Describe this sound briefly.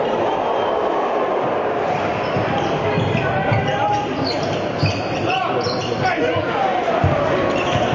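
Live gym sound during a basketball game: a ball dribbled on a hardwood court, sneakers squeaking, and the crowd chattering and calling out in a large echoing hall.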